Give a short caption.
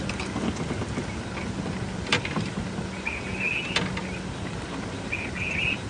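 Fishing rods and reels being handled and set out on a boat.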